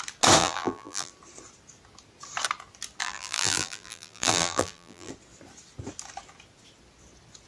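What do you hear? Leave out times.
Spring-powered Nerf dart blasters being primed and fired again and again, about a dozen sharp plastic clacks, with softer handling clicks between the shots as darts are loaded.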